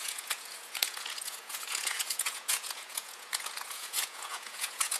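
Aluminium foil crinkling as it is unwrapped by hand from a cooked ear of corn on the cob, an irregular run of sharp crackles.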